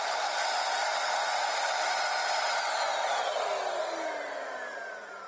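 Weyon single-speed 400-watt handheld stick vacuum cleaner running at full suction, a fairly noisy rush of air with a high motor whine. About halfway through it is switched off, and the whine falls steadily as the motor spins down.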